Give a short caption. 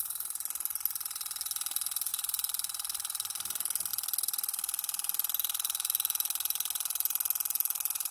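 A model belt-driven long-tail water pump on an RC two-wheel tractor running steadily, its motor giving a steady whine over the rush of water pouring from the outlet pipe.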